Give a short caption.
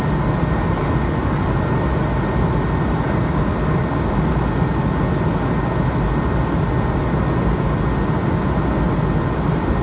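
Airbus A220 cabin noise in the climb after takeoff, heard from a window seat over the wing: an even, steady rush of air and engine from its Pratt & Whitney PW1500G geared turbofans, mostly a low rumble with a faint steady hum above it.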